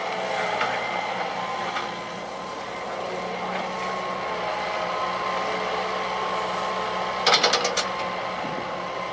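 Hitachi EX120 excavator's diesel engine running under load, with a steady hydraulic whine as the machine swings and dumps soil from its bucket. A quick run of sharp knocks comes about three-quarters of the way through.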